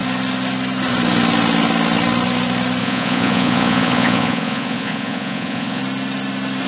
Sound effects > Other mechanisms, engines, machines
Diesel stump grinder in action on 4" to 12" stumps. For all you stump grinder fans, it's a Carlton 4400-4 Turbo Diesel. Rode NTG-3 into an SD Mixpre6.
arborist, landscape, stump, grinder, forestry, stump-grinder